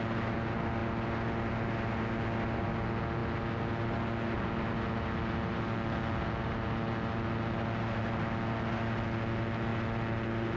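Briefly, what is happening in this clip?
Ultralight aircraft engine and propeller running at steady cruise power in flight: a constant, even drone whose pitch does not change.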